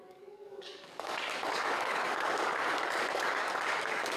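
Audience applauding, a dense patter of many hands clapping that starts about a second in and carries on loudly.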